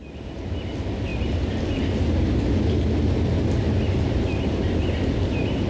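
Outdoor ambience fading in from silence over about two seconds: a low steady rumble with a bird's short chirps repeating throughout.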